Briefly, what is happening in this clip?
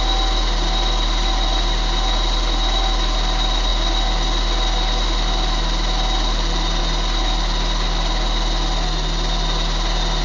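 Turbocharged Honda S2000 engine idling steadily after its first start-up, with a steady high whine over the low running note and no revving.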